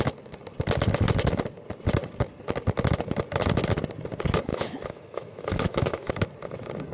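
Irregular crackling and knocking on the microphone of a phone tied to the handlebars of a moving bicycle. The sound comes in dense clusters of sharp clicks with short quieter gaps.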